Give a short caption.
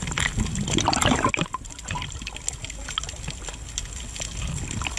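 Water sloshing and splashing in irregular bursts, with scattered small clicks and knocks between them.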